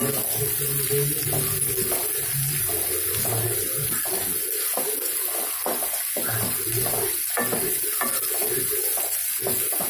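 Sliced shallots sizzling steadily in plenty of hot sesame oil in a pan, with repeated scrapes and light knocks of a wooden spatula stirring them as they fry toward golden brown.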